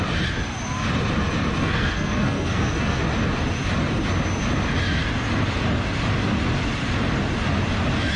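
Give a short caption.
Loud, steady engine rumble of drag racing cars running.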